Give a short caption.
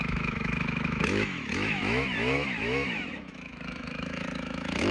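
Petrol earth auger's engine revving up and down unevenly.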